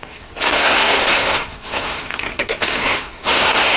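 Plastic bags and paper crinkling in three bursts, with a few small clicks, as a hand rummages through parts wrapped in plastic and newspaper.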